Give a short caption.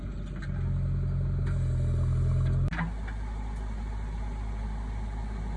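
JCB 3DX backhoe loader's diesel engine running steadily as the backhoe bucket digs into soil.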